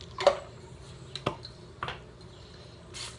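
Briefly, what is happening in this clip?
A few soft knocks.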